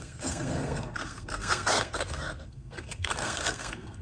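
Plastic makeup packaging and shredded paper filler rustling and crinkling as items are pushed and shifted in a woven basket, with a sharper crackle about two seconds in.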